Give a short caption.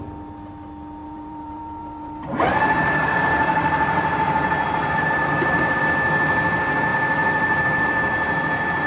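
Nuttall Generation 350 geared-head centre lathe being started: a clunk as the motor switches on and a low hum.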